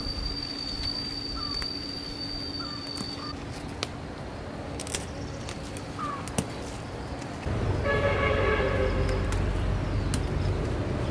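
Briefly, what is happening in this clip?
Rural garden ambience.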